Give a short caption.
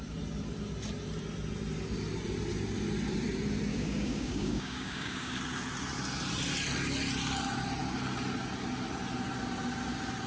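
Traffic passing on a rain-wet road: a steady low rumble, with three vehicles swelling past.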